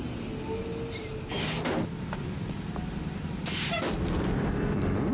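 A motor vehicle's engine running steadily in street traffic, with two short hisses about one and a half and three and a half seconds in.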